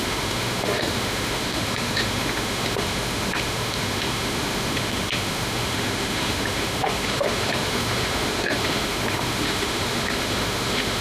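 Close-miked wet mouth sounds of chewing a soft mouthful of mochi ice cream and red bean porridge with the mouth closed: scattered small smacks and clicks over a steady hiss, the loudest few clustered about six and a half to eight and a half seconds in.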